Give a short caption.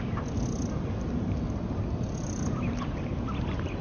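Male tufted ducks calling in courtship: a steady run of short, high whistling calls, over a constant low background noise.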